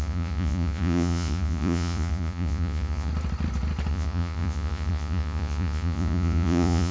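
Chinese 250cc ATV engine running at idle with a steady low pulse, its pitch rising and falling briefly twice in the first two seconds.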